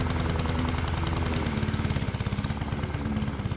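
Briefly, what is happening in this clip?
Walk-behind gas lawn mower's small engine running steadily as the mower is pushed across the grass.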